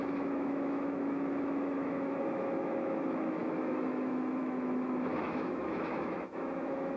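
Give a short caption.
City bus's diesel engine heard from the driver's cab, pulling away with its pitch climbing.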